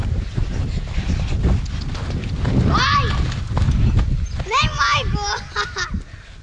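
Boys' wordless yells, a short falling one about three seconds in and a longer, wavering one a couple of seconds later. Underneath is a heavy low rumble of wind on the microphone and feet scuffing and dragging through loose sand as a boy is pulled along on a rope.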